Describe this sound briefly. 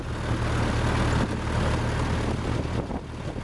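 1913 Ford Model T's freshly rebuilt four-cylinder engine running steadily as the car drives along, with wind rushing over the microphone in the open car.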